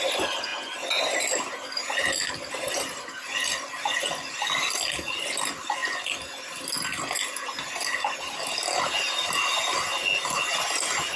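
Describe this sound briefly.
Electric hand mixer beating margarine and caster sugar in a glass bowl, whining steadily with frequent knocks of the beaters.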